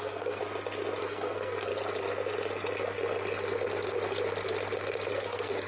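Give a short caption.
Beer line cleaning solution streaming from an open beer faucet and splashing steadily into a plastic container, with a steady low hum from the Mark II keg and carboy washer pump running beneath.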